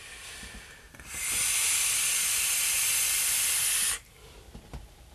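A draw on a Rashomon 24mm rebuildable dripping atomiser (RDA) vape: air hissing in through its airflow. The hiss starts faintly, turns steady and louder for about three seconds, and stops abruptly about four seconds in.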